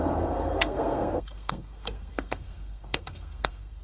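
Steady car-cabin road noise that cuts off about one and a half seconds in, followed by faint, irregular clicks from a door's lock and handle being worked.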